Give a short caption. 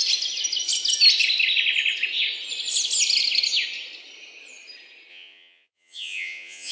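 Birds chirping and singing in a dense, continuous run of rapid high chirps and trills.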